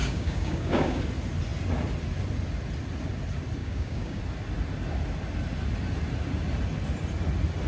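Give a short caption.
Freight train of autorack cars rolling past: a steady low rumble of steel wheels on rail.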